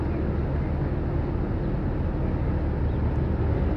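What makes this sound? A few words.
boat engine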